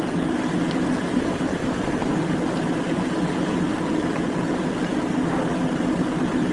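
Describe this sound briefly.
Steady machine hum, a low even drone that does not change.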